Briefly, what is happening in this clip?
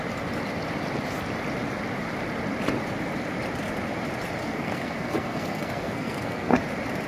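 River water rushing steadily, with a few brief knocks.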